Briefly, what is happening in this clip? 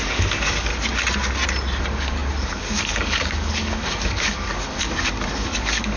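Scattered light clicks and taps of hands and small tools working at a car's 12-volt battery and its mount, over a low steady rumble.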